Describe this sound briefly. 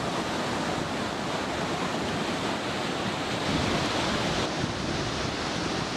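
Ocean surf: large waves breaking and whitewater rushing, a steady wash of noise with wind on the microphone. The texture of the noise shifts abruptly a few times.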